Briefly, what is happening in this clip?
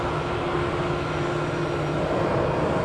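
Airbus A320's CFM56 turbofans at taxi power, a steady whine on two pitches.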